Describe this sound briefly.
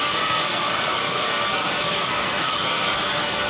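Jet engines of C-17 Globemaster III transports, Pratt & Whitney F117 turbofans, running steadily at taxi power: a steady high whine over an even rushing noise.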